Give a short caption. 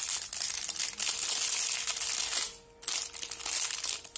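Clear plastic wrapping film crinkling and rustling as it is pulled off a hair trimmer, in two long spells with a short lull between.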